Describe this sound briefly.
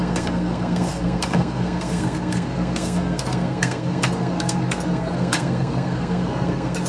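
Metal spatulas tapping and scraping on the frozen plate of a rolled-ice-cream machine, in irregular sharp knocks, over the machine's steady refrigeration hum.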